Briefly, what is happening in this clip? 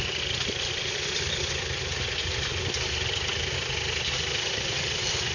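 Toyota Land Cruiser 4x4's engine running steadily at low revs as the truck crawls slowly through a muddy rut.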